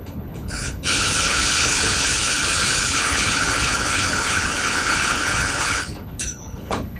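Compressed-air blow gun fed by a compressor, blasting dust out of a drilled hole in a concrete foundation to prepare it for epoxy and a rebar dowel. A short puff about half a second in, then a steady hiss of about five seconds that cuts off suddenly, followed by a couple of short puffs.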